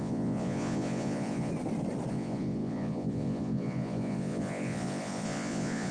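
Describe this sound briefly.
Ocean surf breaking and washing up the beach, a steady rush of waves and foam.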